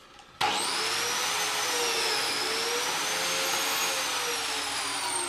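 Einhell TC-BJ 900 biscuit joiner switched on about half a second in, its motor running steadily with a whine that drifts up and down in pitch.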